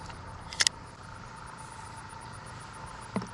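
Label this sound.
road traffic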